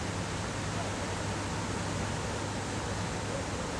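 Water falling down the walls of the 9/11 Memorial's reflecting-pool waterfall into the basin: a steady, loud, even rush.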